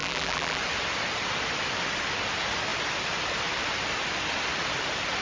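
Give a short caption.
Steady, even hiss with no distinct events in it.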